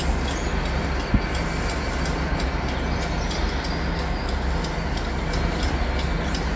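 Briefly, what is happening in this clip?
Steady low rumble of a distant train approaching along the line, with faint scattered clicks over it.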